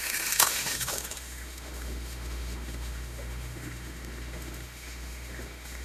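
Water trickling steadily over a low hum, with one short sharp click a little over half a second in.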